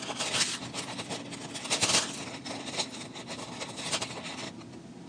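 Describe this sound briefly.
Small scissors snipping through tracing paper along a pencilled oval: quiet, irregular snips with paper rustling.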